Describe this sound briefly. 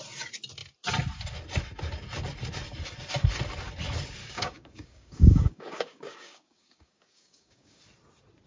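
Handling sounds of crochet work: yarn and a crochet hook rubbing and rustling in the hands.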